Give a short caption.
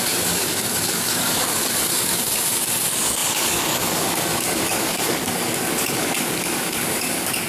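OO-scale model goods train, double-headed by model BR 9F and 4MT locomotives, running on the layout track: a steady rushing hiss of wheels and motors with irregular clicks of wheels over rail joints.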